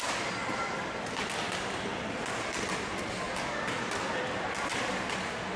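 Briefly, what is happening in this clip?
Badminton rackets hitting a shuttlecock during a doubles rally.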